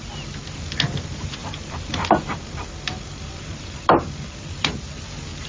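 A handful of sharp light knocks and clicks at uneven intervals, the two loudest in the middle, over a low steady room hum.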